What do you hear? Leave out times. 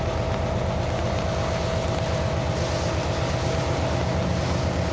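An EMD SW1500 diesel switcher locomotive rolls slowly toward the listener with its engine throbbing steadily.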